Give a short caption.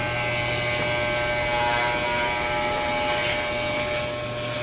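Electric hair clippers running with a steady buzz as they cut through thick, curly hair.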